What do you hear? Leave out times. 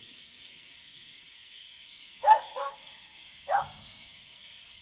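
A dog barking in short bouts.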